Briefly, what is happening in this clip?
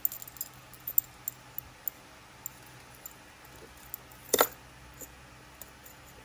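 Small metal clicks and clinks of a steel treble hook, split ring and fishing pliers being worked together on a bladed spinner lure, with a few sharper taps.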